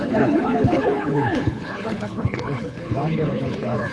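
Overlapping voices of football spectators on the touchline calling and shouting, with a few dull thumps in the first two seconds.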